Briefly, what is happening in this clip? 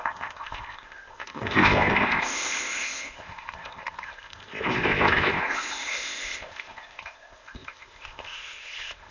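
Scuba diver breathing underwater through a regulator.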